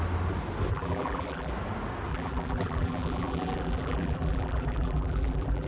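City street traffic noise: cars running and passing, with a steady low engine hum and a few faint clicks near the end.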